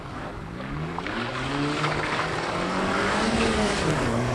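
Rally car engine revving hard as the car approaches and passes. It is loudest about two and a half to three and a half seconds in, and its pitch drops as it goes by.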